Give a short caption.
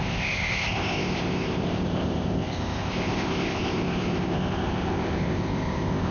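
Indoor racing kart heard onboard at racing pace, its engine note running continuously and repeatedly dipping and climbing in pitch as it brakes into corners and accelerates out.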